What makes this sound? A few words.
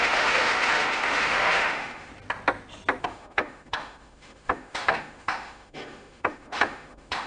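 applause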